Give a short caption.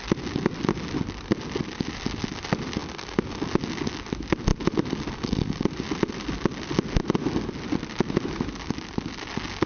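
Fireworks display: a dense, rapid crackle of many small bangs from bursting aerial fireworks.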